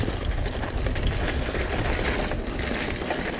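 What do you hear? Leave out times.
Wind buffeting an action camera's microphone as a mountain bike rides down a singletrack trail, with tyre noise and many small knocks and rattles from the bike over the bumps.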